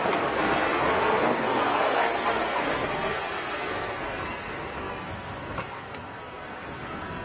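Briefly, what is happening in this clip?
Kominato Railway diesel railcars, a KiHa 40 and a KiHa 200, rolling along the platform close by. A few sharp wheel clicks over the rail joints come first.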